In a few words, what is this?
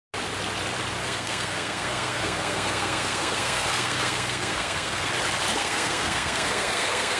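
rushing noise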